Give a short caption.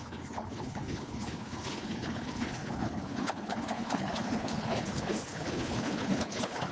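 LNER K4 three-cylinder 2-6-0 steam locomotive 61994 'The Great Marquess' approaching and running past with its train, growing louder as it nears.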